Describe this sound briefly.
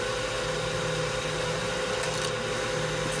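Chia Lern CH CM0203B automatic chamfering machine running: a steady motor and grinding-wheel hum with a shifting low drone from the transport rollers, broken by occasional sharp metallic clicks.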